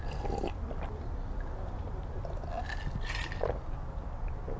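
A man eating and drinking: soft chewing and swallowing sounds with a few brief small noises, over a low steady rumble.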